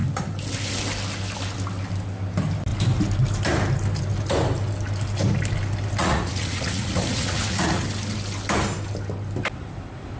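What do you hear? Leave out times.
Tap water running into a stainless steel bowl of peeled onions being rinsed and turned by hand in a sink.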